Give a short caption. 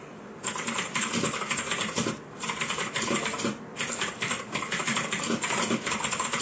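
Steady typing on a mechanical keyboard: a fast run of key clicks.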